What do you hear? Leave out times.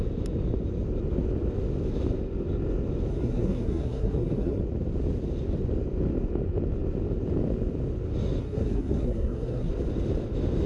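Wind buffeting the microphone on a Yamaha NMAX scooter ride at speed: a steady low rumble.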